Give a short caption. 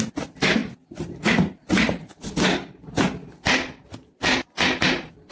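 A knife chopping pineapple on a wooden cutting board.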